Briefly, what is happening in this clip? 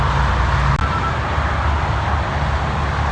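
Highway traffic: a steady rush of tyres and engines.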